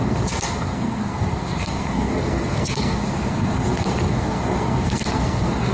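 Light handling clicks and rustles as gloved hands work the wire-end housing off a Singer Featherweight sewing-machine motor: about five short, sharp clicks scattered through, over a low steady background.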